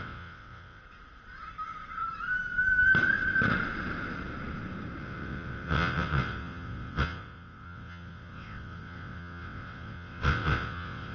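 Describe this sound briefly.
Fireworks display: aerial shells bursting with about eight sharp bangs, several in quick pairs.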